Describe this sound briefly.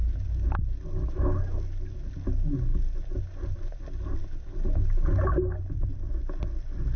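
Underwater sound picked up by a camera: a continuous low rumble of water moving around the housing, broken by scattered sharp clicks and short crackles.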